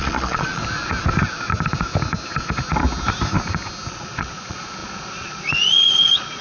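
Knocks and scuffs of the catcher's gear against a helmet-mounted camera as he settles for the pitch. About five and a half seconds in, someone whistles a single rising note lasting under a second.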